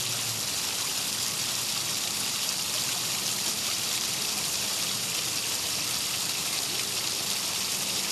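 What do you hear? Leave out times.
Backyard waterfall splashing and trickling over stacked stone ledges into a pond.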